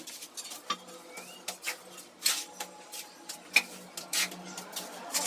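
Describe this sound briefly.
Tile-setting work: hand tools tapping, clicking and scraping on ceramic wall tiles and cement mortar, in irregular sharp knocks with short scrapes between them, over a faint steady hum.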